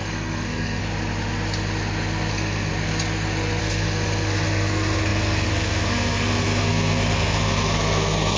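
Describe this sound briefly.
Steiner articulated lawn tractor with a front mower deck running steadily, growing louder as it comes near and fading as it moves away. A few faint clicks are heard while it is closest.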